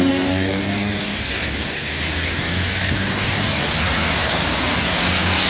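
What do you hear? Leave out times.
A road vehicle accelerating.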